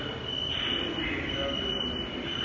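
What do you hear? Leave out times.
An 81-722.1 "Yubileyny" metro train standing at the platform.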